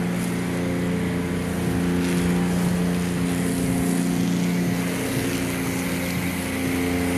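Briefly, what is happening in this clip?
Self-serve car wash's high-pressure spray gun working: a steady, loud pump hum under the hiss of the spray.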